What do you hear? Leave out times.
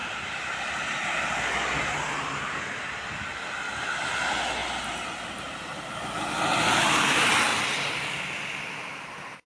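Road traffic passing close by: vehicles swell in and fade away one after another, with three loud pass-bys of tyre and engine noise.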